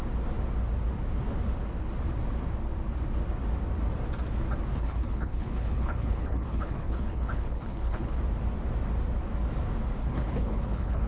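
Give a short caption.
DAF XF 480 truck cruising on the motorway: a steady low drone of its PACCAR MX-13 straight-six diesel engine together with tyre and road noise.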